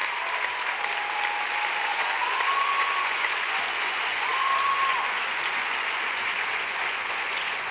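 Audience applauding steadily, with two long cheering calls rising over it about two and a half and four and a half seconds in.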